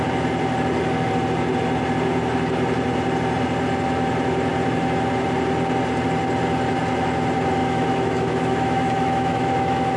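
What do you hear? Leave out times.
Fendt 712 tractor running steadily under load while pulling a rotary power harrow and seed drill for maize planting.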